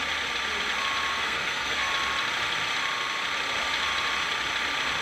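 Scale RC fire truck's sound module playing a diesel engine idling, steady and unchanging, over a dense hiss. The sound changes abruptly near the end.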